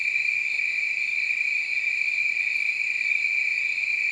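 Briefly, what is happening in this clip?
Crickets chirping together, blending into one steady, high-pitched trill that holds the same pitch without a break.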